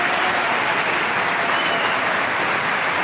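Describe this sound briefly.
A large opera-house audience applauding steadily at the curtain call after the performance.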